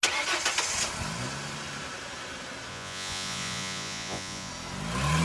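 A car engine starts with a sudden burst, rises in pitch and settles into a steady run, then revs up louder near the end.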